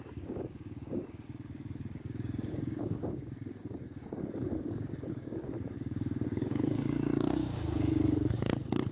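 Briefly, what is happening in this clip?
Dual-sport motorcycle engines running and revving up and down as the bikes ride over rough dirt ground, with scattered sharp clicks and knocks.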